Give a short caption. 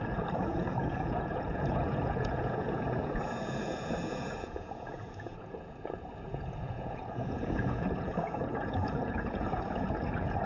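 Scuba breathing underwater.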